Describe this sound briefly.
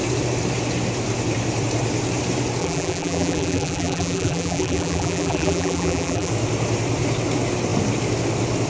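Steady water circulation in an aquarium holding tub: running, trickling water over a constant low electric hum of the pump.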